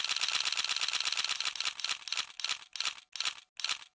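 A rapid run of dry mechanical clicks, about ten a second at first, that slows steadily to about two a second, like something spinning and winding down.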